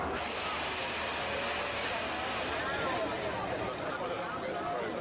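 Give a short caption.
Crowd chatter: many people talking at once, with no single voice standing out.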